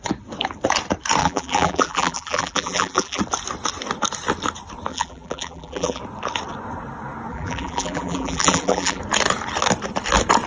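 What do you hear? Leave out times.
Alaskan Malamute crunching hard dry dog treats, chewing in several spells of rapid crunches with short pauses between mouthfuls.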